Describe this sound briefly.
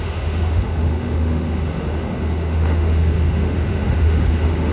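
KRL Commuter Line electric multiple unit passing close by.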